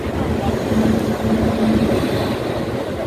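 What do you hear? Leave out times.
Passenger express train running at speed through a station, heard from an open coach door: a steady rumble and clatter of wheels on the track.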